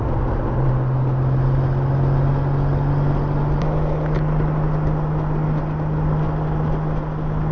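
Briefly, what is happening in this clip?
Touring motorcycle's engine running steadily at road speed, heard from the rider's seat with wind rush. Its low drone jumps abruptly in pitch several times.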